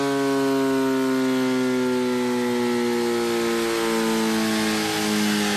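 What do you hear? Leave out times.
2017 Suzuki GSX-R1000 inline-four with an Akrapovič Evolution exhaust, on a chassis dyno with a freshly flashed ECU.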